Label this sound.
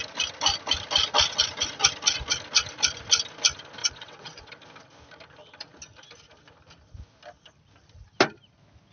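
diesel engine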